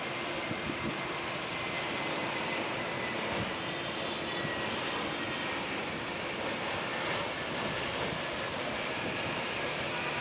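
Airbus A320-family jet airliner on landing approach, its engines giving a steady, loud jet noise with a faint whine running through it.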